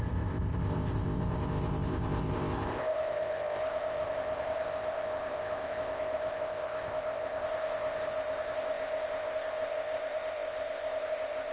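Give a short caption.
Electric ducted fan of a Freewing F-35 RC jet, heard from an onboard camera: a steady high whine over wind rush.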